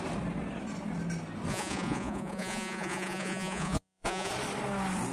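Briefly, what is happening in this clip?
A row of sport motorcycles revving hard together inside an underground car park, a loud continuous roar. After a cut, a car engine is revved up and down in repeated blips.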